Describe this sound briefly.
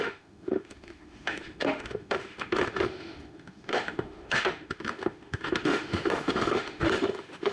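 Hard plastic handling noises: irregular clicks, scrapes and crinkling as a motorcycle helmet visor is handled and worked onto the helmet's side pivot plates.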